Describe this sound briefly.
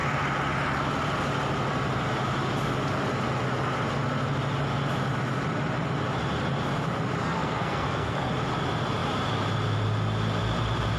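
A State Railway of Thailand diesel passenger train pulling out and running past the platform: a steady mix of wheel noise and engine noise.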